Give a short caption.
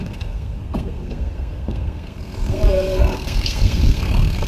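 BMX bike being ridden, with low wind rumble on the handlebar-mounted camera's microphone and scattered knocks and rattles from the bike and tyres.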